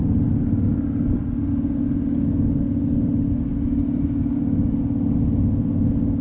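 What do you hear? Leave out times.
Boat engine running steadily at a constant pitch, heard from on board, with wind buffeting the microphone.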